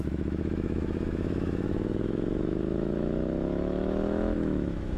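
Triumph motorcycle engine accelerating in gear, its pitch rising steadily for about four and a half seconds, then dropping sharply at an upshift and pulling on in the next gear.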